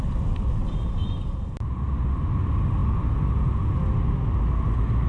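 Steady low wind rumble on the camera's microphone from riding a bicycle along a city road, mixed with road traffic noise.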